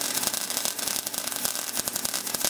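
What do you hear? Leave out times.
MIG welder arc crackling steadily as a bead is run around a steel steering-shaft spline joint.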